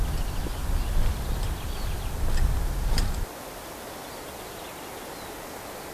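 Outdoor woodland ambience: faint, scattered bird chirps over a low rumble that cuts off abruptly about three and a half seconds in, leaving quieter air with the occasional chirp. A single sharp click a little after three seconds.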